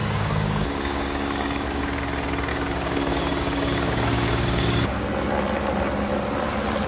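Engines of race-convoy vehicles, team cars and motorbikes, running steadily as they pass on a wet road, in short clips that cut abruptly about a second in and again about five seconds in.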